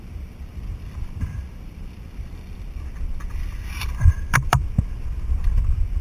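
Zip line gear on a steel cable: a low rumble, then three sharp knocks close together about four and a half seconds in, as the pulley and carabiners jolt against the cable.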